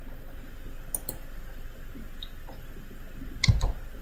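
A few faint clicks from a computer keyboard and mouse, with near silence between them: a pair of clicks about a second in and a small cluster near the end.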